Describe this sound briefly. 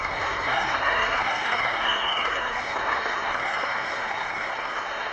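Audience applauding, a dense steady clatter of clapping that slowly fades out.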